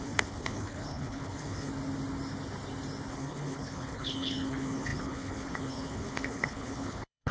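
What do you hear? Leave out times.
Natural outdoor ambience: a steady high-pitched insect drone.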